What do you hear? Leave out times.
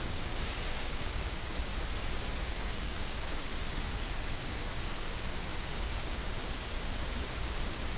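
Steady, loud static hiss from the nest camera's audio feed, even and unchanging, with no bird calls or other sounds standing out.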